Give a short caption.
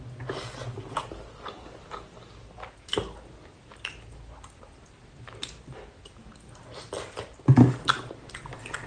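Close-up eating sounds of a person chewing rice and fish curry eaten by hand: irregular soft wet clicks, lip smacks and chewing, with a few louder smacks.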